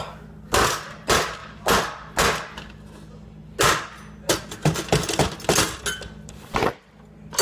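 A computer motherboard being hit repeatedly with a hand-held object: about a dozen sharp, hard hits at an uneven pace, with a quick run of them around the middle.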